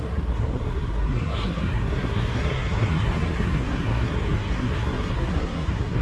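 Steady low rumble of vehicle and road traffic noise while driving slowly through a traffic jam.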